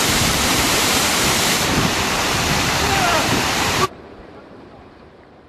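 Waterfall pouring close to the microphone, a loud steady rush of water with a person's voice faint beneath it. It cuts off suddenly about three and a half seconds in, leaving only a faint fading sound.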